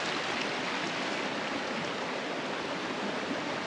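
A small rocky mountain creek rushing over stones: a steady, unbroken water rush.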